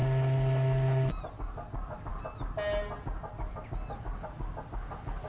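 A deep, steady boat horn blast that cuts off sharply about a second in. Under it runs a low rhythmic throb of about four beats a second, and after the horn stops there are a few faint, short, high chirps.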